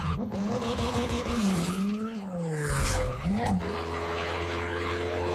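Race car engine revving, its pitch rising and falling repeatedly, with a rush of noise around three seconds in. Just before four seconds in it gives way to a steady, even engine drone.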